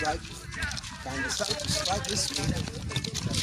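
Swishes of a wooden nunchaku swung through the air during striking practice, under a man's low, indistinct voice.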